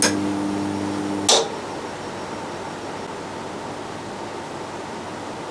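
Camera being handled: a couple of light clicks over a low steady hum, then one sharp click about one and a half seconds in, after which the hum stops and only faint hiss remains.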